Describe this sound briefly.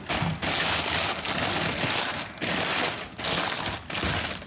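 Crumpled parchment paper crinkling and rustling as hands press and shape it into a round banneton basket, in irregular bursts with sharp crackles.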